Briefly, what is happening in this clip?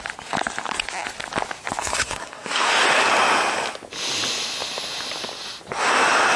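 Nylon fabric rustling and crinkling as gear is handled and a stuff sack is pulled open.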